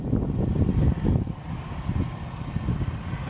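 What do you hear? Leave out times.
A 1998 Chevrolet 2500 pickup's 5.7-litre V8 engine running steadily.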